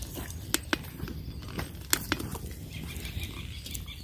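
Wood fire crackling faintly under a cooking pot: a handful of sharp, separate cracks over a low background rumble.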